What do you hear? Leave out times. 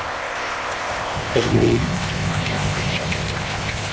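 Steady outdoor background hiss.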